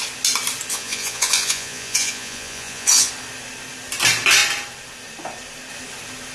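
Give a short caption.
Metal spoon scraping and clinking against a steel bowl as tomato purée is tapped out of it into a pan: a quick run of clicks and scrapes.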